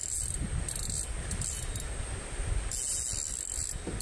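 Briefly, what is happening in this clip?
Fishing reel being cranked in short spells while a hooked fish bends the rod over, a high whirring that starts and stops several times, over a steady low rumble.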